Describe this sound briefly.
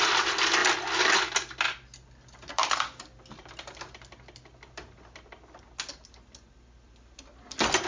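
Brass 9mm cases and bullets rattling and clinking on a Hornady Lock-N-Load AP progressive press during reloading.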